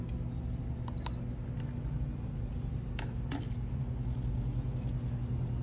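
Ceotec ForceSilence Aero 590 54-inch ceiling fan running with a steady low hum as it is switched from low to medium speed, the hum growing slightly louder in the second half. A few sharp clicks, one with a short high beep about a second in.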